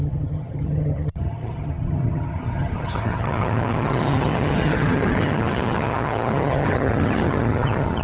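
Street traffic: a motor vehicle passing close by, its noise building over a few seconds and peaking near the end. Before that there is a low hum that cuts off abruptly about a second in.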